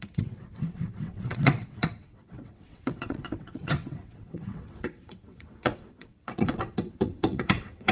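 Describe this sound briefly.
Rolling and pressing a heated 3 mm Aero Plus damping sheet onto the sheet metal of a car's inner door panel: irregular clicks, knocks and rubbing against the metal, coming in several clusters.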